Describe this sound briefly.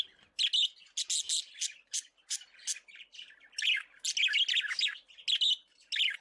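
Budgerigars chattering and squawking in rapid, high-pitched runs of calls.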